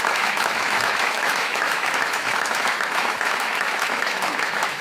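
Audience applauding, an even patter of many hands clapping.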